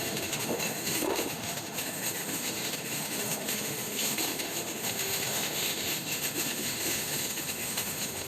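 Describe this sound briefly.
Supermarket background noise.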